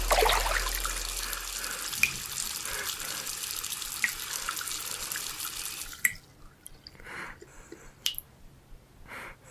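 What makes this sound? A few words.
dripping water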